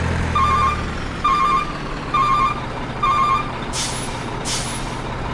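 Heavy truck engine running steadily with a reversing alarm beeping about once a second, five times, then two short hisses of air brakes near the end.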